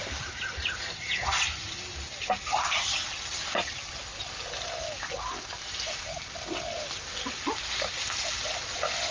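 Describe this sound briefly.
Pork frying and sizzling in a pan, with occasional sharp knocks and scrapes of a utensil stirring it.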